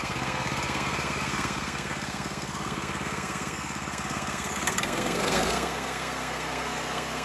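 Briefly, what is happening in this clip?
Kohler gasoline engine of a Woodland Mills HM122 band sawmill starting abruptly and running steadily.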